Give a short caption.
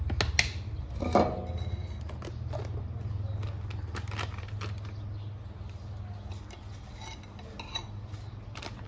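Metal spoons clinking and scraping against a ceramic bowl as seasonings are spooned in and stirred, in irregular taps.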